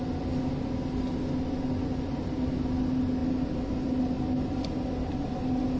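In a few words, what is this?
machinery hum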